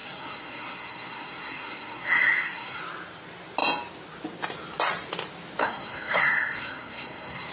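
Hand mixing wheat-flour dough in an aluminium bowl, with a few sharp clinks and knocks against the bowl, the loudest about three and a half seconds in. Two short calls sound in the background, about four seconds apart.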